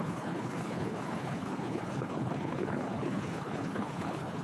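Steady wind rush on the rider's microphone with the Honda CB500X's parallel-twin engine and road noise running underneath, while riding in traffic.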